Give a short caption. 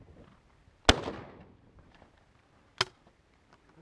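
Shotgun shots fired at ptarmigan.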